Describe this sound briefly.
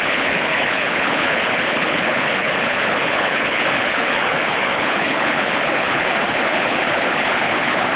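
Steady rush of the Meoto-daki waterfall: water pouring down rock and splashing into its plunge pool.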